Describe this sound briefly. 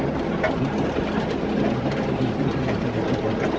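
Belarus MTZ-82 tractor's four-cylinder diesel engine running steadily while driving, heard from inside the cab, with frequent clicks and rattles.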